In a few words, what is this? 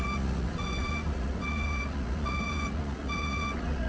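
backup alarm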